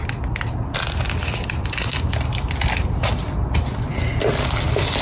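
Packaging being handled and rummaged through: irregular crinkling and rustling of paper and plastic wrapping, with short crackles throughout.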